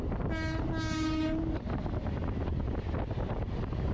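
Electric train horn sounding twice, a short blast then a longer one, about a half seconds in. Under it runs the steady noise and wheel clatter of a moving train, as an express passes on the adjacent track.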